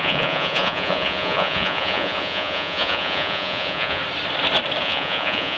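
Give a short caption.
Cat 330 hydraulic excavator working under load, its diesel engine and hydraulics running steadily while the chuck blade scrapes out a ditch. Dirt and rocks knock and clatter against the steel blade again and again.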